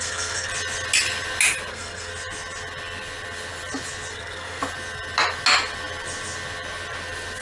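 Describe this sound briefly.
A spoon clinking against small bowls: about eight short, sharp clinks spread out at uneven intervals, over a faint steady hum.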